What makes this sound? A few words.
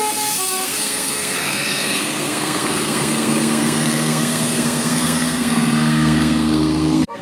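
bus horn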